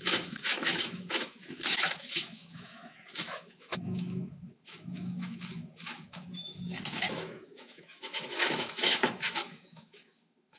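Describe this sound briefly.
EMAX ES08D II micro servos driven from a servo tester.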